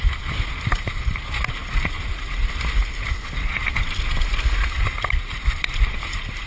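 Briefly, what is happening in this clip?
Mountain bike rolling fast down a rough gravel trail: a steady low rumble from the tyres and wind, with frequent sharp clicks and rattles as the bike jolts over the ground. Heard from a GoPro on the rider's chest.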